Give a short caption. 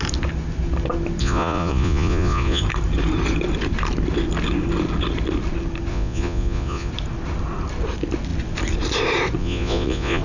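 Close-miked mukbang eating sounds: wet chewing and mouth sounds of sauce-covered seafood boil and potatoes.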